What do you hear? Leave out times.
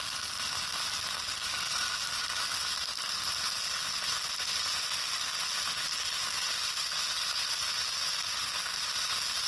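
Pork pieces sizzling in hot oil in a small cast-iron skillet, a steady frying hiss.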